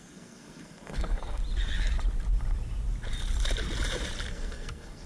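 A small hooked bass splashing and thrashing hard at the water's surface beside an aluminium boat, starting about a second in, over a low rumble.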